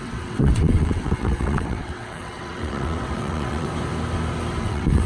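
2003 Bryant Puron 533G outdoor condensing unit running, with its Bristol H89B compressor and condenser fan giving a steady hum. Two bursts of low buffeting hit the microphone, about half a second in and again near the end, louder than the unit.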